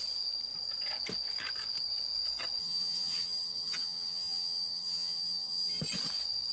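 A steady, high-pitched insect drone, with a shovel scraping and knocking in the dirt of a pit now and then; the sharpest knocks come about a second in and twice close together near the end.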